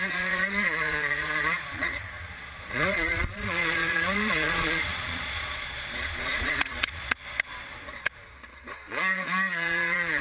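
Yamaha YZ125 dirt bike's single-cylinder two-stroke engine revving hard under way, its pitch climbing and falling as the throttle is rolled on and off. It drops off briefly about two seconds in and again around eight seconds in, then climbs again.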